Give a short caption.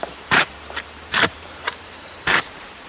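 A shovel blade striking and cutting into packed earth, with dirt thrown off it.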